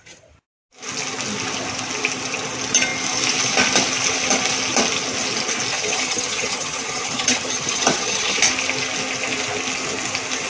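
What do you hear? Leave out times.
A few faint clicks of vegetables being peeled by hand.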